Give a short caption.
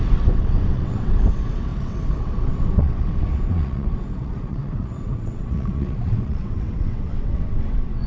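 Vehicle being driven: a steady low rumble of engine and road noise, heard from inside the cabin with the side window down.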